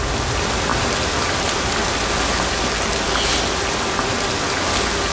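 Heavy rain pouring onto a wet street: a steady, dense hiss with a few scattered drip ticks.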